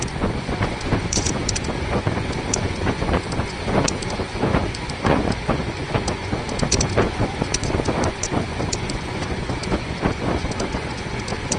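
Wind buffeting the microphone and road noise while riding a bicycle, a steady rushing haze with frequent short clicks and crackles.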